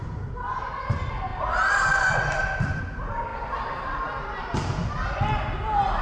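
Volleyball being played in a rally: several dull thuds of hands and forearms striking the ball, mixed with players calling out, with one loud shout about one and a half seconds in.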